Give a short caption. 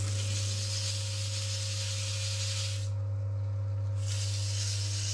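Electric motor of an oil friction-test stand switching on and running with a loud, steady hum.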